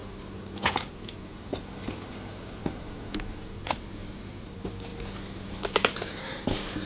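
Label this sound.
footsteps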